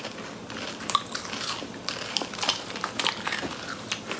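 Lay's potato chips being chewed with the mouth near closed: faint, irregular crunches.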